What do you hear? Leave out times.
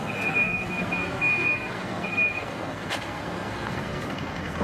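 Reversing alarm of heavy earthmoving machinery beeping repeatedly and somewhat unevenly, over a diesel engine running.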